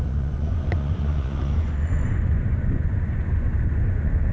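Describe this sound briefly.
Steady low rumble of wind buffeting the camera microphone, with stretches of brighter hiss over it.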